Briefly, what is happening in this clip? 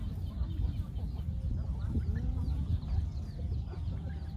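Farmyard ambience: chickens clucking and small birds chirping over a steady low rumble. The bull makes no call.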